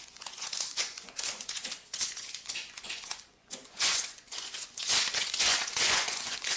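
Foil wrapper of an Upper Deck Series 2 hockey card pack crinkling as it is handled and torn open, loudest about three and a half to five and a half seconds in.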